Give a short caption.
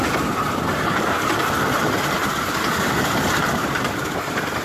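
A 15-inch-gauge narrow-gauge train running along the line: a steady rolling rumble with the wheels clicking over the rail joints.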